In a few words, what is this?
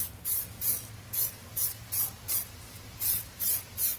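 spray can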